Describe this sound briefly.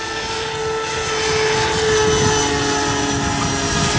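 Electric RC plane flying by.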